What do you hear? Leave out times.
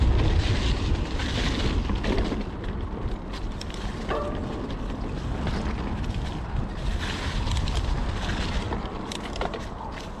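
Wind buffeting an action camera's microphone while riding a mountain bike, over tyre and trail noise with scattered small rattles and ticks.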